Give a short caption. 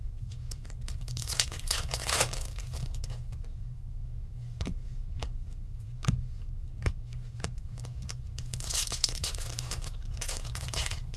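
Trading cards being handled and flipped through, with a stream of small clicks as cards are snapped and slid against each other.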